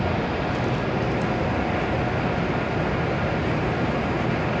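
Steady hum and rumble of a stationary W7 series shinkansen train's onboard equipment running at the platform, with an even level throughout.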